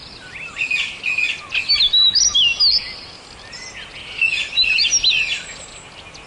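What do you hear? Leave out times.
Wild birds singing.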